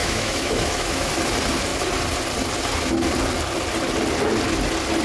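Assamese fish curry with leafy greens simmering in a wok, a low steady bubbling, with soft splashes as fried fish pieces are slipped into the broth.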